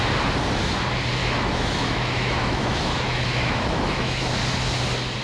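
Extra 300L aerobatic plane in flight: its engine and propeller drone steadily under heavy wind rush, easing off slightly near the end.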